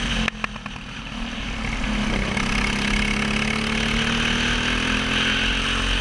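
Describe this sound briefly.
Racing kart engine, its carburettor restricted by a black slide, heard from on board: the engine revs rise on the straights and fall back through the corners.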